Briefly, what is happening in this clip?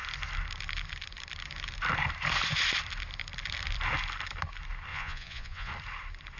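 Skis swishing through deep powder snow, with wind rumbling on the pole-mounted action camera's microphone.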